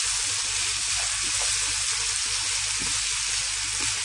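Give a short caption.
Chicken pieces in a thick spice masala sizzling steadily in a frying pan over a medium-high flame, while a wooden spatula stirs them, giving a few light scrapes and taps against the pan.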